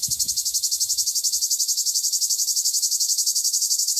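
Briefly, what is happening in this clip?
A male cicada singing.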